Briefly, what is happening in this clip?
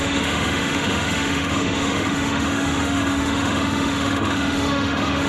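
Fishing boat's inboard engine running loudly and steadily during an engine test, with a rapid, even beat.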